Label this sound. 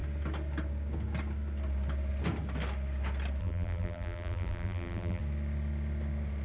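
excavator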